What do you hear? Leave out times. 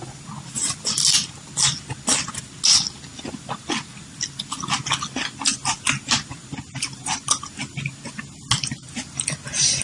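A person eating instant noodles with vegetables close to the microphone: irregular chewing, biting and mouth clicks, over a faint steady low hum.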